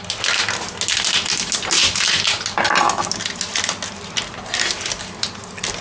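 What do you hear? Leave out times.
Wrapper of a marzipan paste block crinkling and rustling as it is picked and torn open by hand, with many small irregular crackles and clicks.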